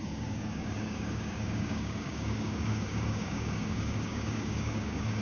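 Tractor-driven threshing machine running steadily as mung bean vines are fed through it, a low, even drone from the Mahindra tractor's engine and the thresher drum.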